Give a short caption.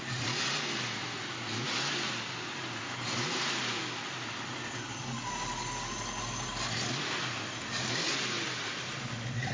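A Ford 289 V8 with a Holley carburetor and headers, idling steadily, with the throttle blipped a few times so that the revs rise and fall.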